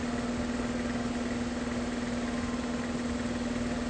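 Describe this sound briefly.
Steady machine hum with one strong low tone that does not change, and faint short higher notes here and there.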